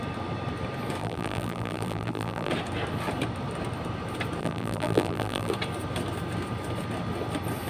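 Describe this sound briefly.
Steady background hum and hiss with a faint steady tone, broken by a few light clicks and rustles as thin electrical wires are handled and routed on a control panel.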